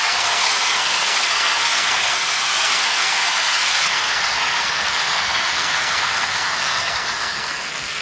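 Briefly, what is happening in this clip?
Hot cast-iron Dutch oven sizzling loudly under seared meat and vegetables.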